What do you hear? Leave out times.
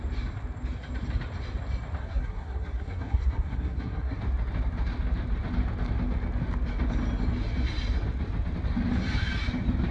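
Class 73 electro-diesel 73107 and class 66 66714 running coupled as light engines at low speed. Their diesel engines give a steady drone that grows gradually louder as they approach.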